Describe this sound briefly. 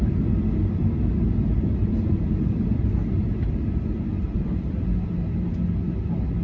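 Steady low rumble inside the cabin of a Boeing 737-800 taxiing on its CFM56-7B engines.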